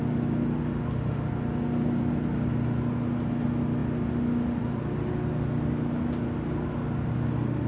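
Steady low drone of a large ship's machinery running at idle, a constant hum with a few fixed low tones that does not change in pitch or level, from the moored high-speed catamaran Ocean Arrow.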